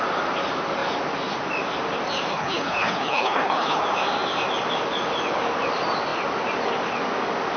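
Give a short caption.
Outdoor morning ambience: birds chirping in quick runs of short, high notes over a steady background hum.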